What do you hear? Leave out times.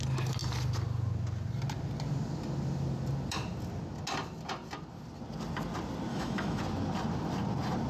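Screwdriver backing out the screws of a window-type air conditioner's sheet-metal casing.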